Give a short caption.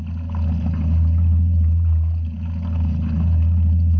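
Gentle Annie top-loading washing machine running mid-cycle, heard from inside the tub.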